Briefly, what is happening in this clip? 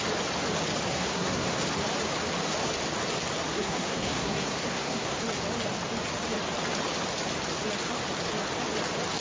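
Steady rainfall: an even, unbroken hiss of rain.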